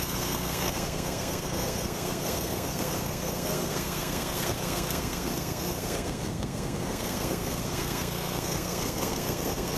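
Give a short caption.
Motorcycle engine running steadily while riding at speed, with wind rushing over the microphone. The wind noise eases briefly a few times.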